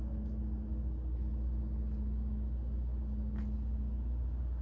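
A vehicle engine running steadily, a low even hum.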